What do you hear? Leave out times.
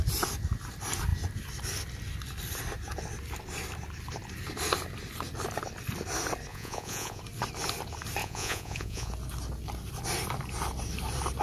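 Dog licking leftover cooked rice off a plastic plate: a run of quick, irregular wet clicks and scrapes as its tongue and muzzle work over the plastic.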